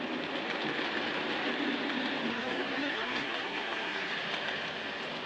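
OO gauge model railway coaches rolling along the track, a steady rushing rumble of metal wheels on the rails that eases off a little as the last coach passes.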